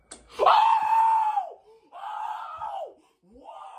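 A woman screaming: three long screams, the first the longest and loudest, each dropping in pitch as it ends.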